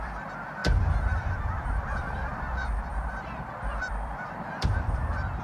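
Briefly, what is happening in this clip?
A large flock of geese honking in flight, many calls overlapping into a continuous din.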